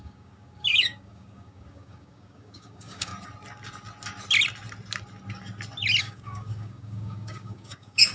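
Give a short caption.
Budgerigars chirping.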